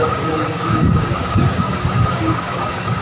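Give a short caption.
A pause in a Quran recitation heard over a loudspeaker system.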